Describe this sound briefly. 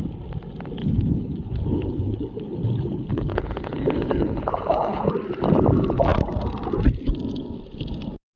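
Muffled water sloshing and gurgling around a GoPro 7 while snorkeling, heard as a continuous low rumble.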